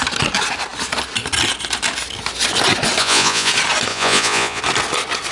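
Folded thin cardboard packaging rustling, scraping and crinkling as hands ease a Christmas bauble out of its insert: a busy run of small clicks and scratches.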